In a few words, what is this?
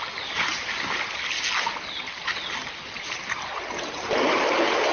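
stream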